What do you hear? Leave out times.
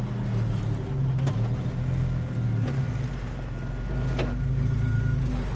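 Jeep Cherokee XJ engine running at crawling pace as the truck climbs over rock ledges, with a few sharp knocks from the truck or its tyres on the rock.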